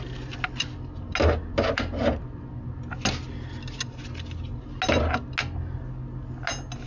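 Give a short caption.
Steel breaker bar and socket clinking and knocking against engine metal while bolts are worked loose.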